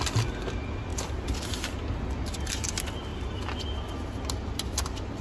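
Light clicks and short rustles of hands handling an iPhone 12 front glass and peeling its protective film, over a steady low hum.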